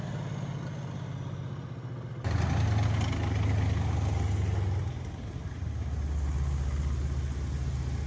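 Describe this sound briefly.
WWII tracked armoured vehicles, M4 Sherman tanks and a tank destroyer, passing on a road with their heavy engines running in a loud low drone. The sound changes abruptly several times.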